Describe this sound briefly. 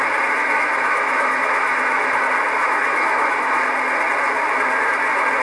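Steady hiss and static from a Galaxy radio's speaker, the sound of a weak received signal.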